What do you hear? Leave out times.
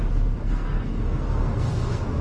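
Concrete mixer truck's diesel engine running with a steady low rumble as the truck reverses.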